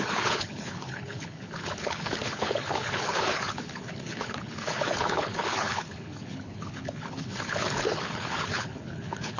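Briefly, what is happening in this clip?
Wet, gritty sand-like lumps squeezed and crumbled by hand in a plastic tub of muddy water: irregular crumbling and crackling, with splashes and trickles as pieces and water fall back in.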